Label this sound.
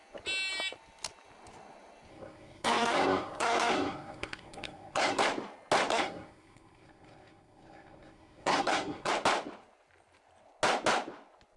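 pistol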